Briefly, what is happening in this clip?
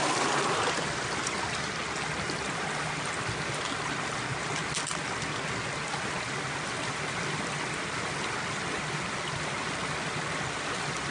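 Shallow rocky creek running and gurgling.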